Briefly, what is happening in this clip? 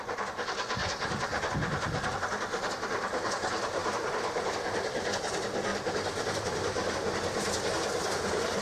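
Rebuilt Bulleid Battle of Britain class steam locomotive 34053 approaching, its exhaust and running noise growing steadily louder.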